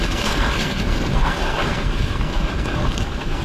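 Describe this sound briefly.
Bicycle tyres rolling over dry fallen leaves on a dirt trail, a continuous crackling rustle with a low rumble underneath.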